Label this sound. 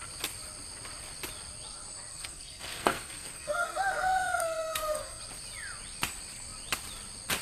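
machete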